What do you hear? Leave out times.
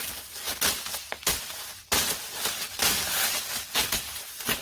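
Machete chopping through dry corn stalks.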